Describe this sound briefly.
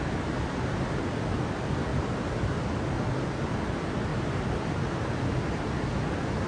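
Stream water rushing over rocks.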